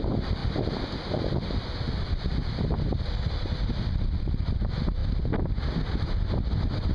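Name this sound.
wind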